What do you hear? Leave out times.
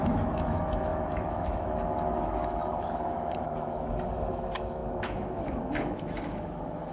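An engine's steady drone, slowly fading over the whole stretch, its pitch wavering slightly now and then.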